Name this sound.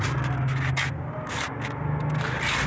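metal blade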